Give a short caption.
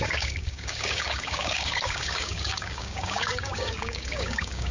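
Hands digging and scooping in soft, waterlogged mud: irregular wet squelches and splats with water trickling, over a steady low rumble.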